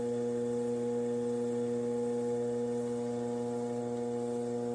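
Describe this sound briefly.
Steady electrical hum, several fixed tones that do not change in pitch.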